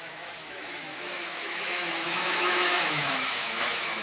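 A pocket bike's small engine running, getting steadily louder as it approaches.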